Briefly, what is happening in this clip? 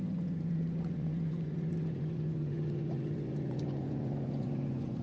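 A low, steady droning sound made of several tones, the main one slowly falling in pitch.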